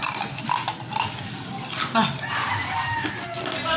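Close-up mouth sounds of eating: a quick run of sharp smacks and clicks while chewing, easing off about halfway through.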